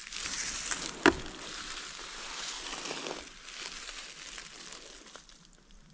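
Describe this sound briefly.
Dry leaf litter and pine needles rustling and crunching as a shot gray squirrel is picked up off the forest floor.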